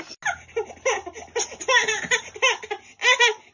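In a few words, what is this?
baby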